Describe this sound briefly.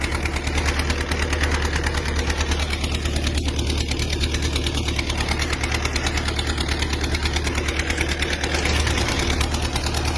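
Small boat's uncovered inboard engine running steadily under way, with a constant low drone.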